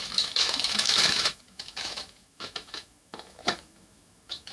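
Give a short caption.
Plastic rustling.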